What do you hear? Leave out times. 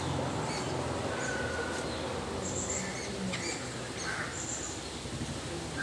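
Birds chirping in the background, short scattered calls over a steady background rush.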